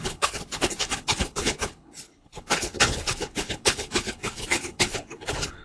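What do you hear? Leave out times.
A tarot deck being shuffled by hand.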